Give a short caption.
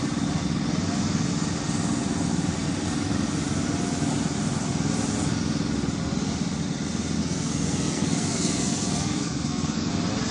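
Petrol push lawn mower engine running steadily.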